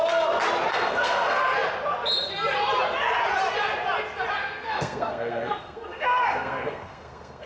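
Football players' shouts and calls echoing around a near-empty ground, with a few thuds of the ball being kicked and a short high whistle blast about one and a half seconds in.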